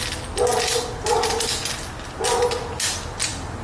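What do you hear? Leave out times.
Small metal clamp parts and magnets handled in the hands, giving a string of light clicks and knocks. Several short, faint, steady whines come and go between them.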